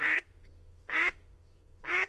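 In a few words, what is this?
duck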